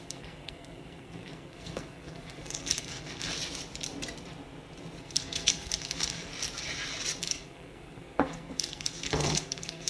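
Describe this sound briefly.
Aluminium foil crinkling and a knife cutting down through a baked brownie on the foil, heard as a string of short scratchy rustles with a few light taps.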